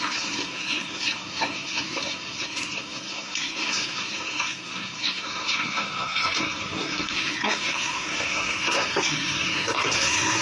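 Jawarandu goats feeding on fresh-cut grass in a wooden trough: scattered rustling of leaves and small clicks of chewing and tugging at the fodder, with a louder knock near the end.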